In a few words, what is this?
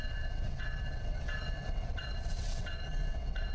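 freight train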